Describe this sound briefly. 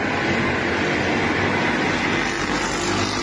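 Stock-car race engines running hard around a short oval track, a steady loud drone without letup.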